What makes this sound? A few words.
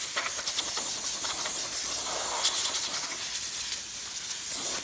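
air blow gun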